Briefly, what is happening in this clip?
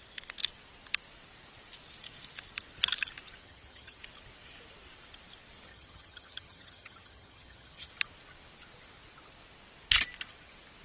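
Underwater recording.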